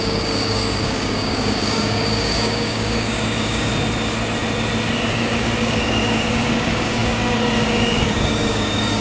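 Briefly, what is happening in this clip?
John Deere 2264 combine harvester running: a steady low diesel hum with several high machinery whines from its drives that come and go.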